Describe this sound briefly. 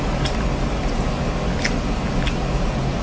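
Close mouth sounds of a person biting into and chewing tandoori chicken off the drumstick, with scattered sharp wet clicks and smacks over a steady low background hum.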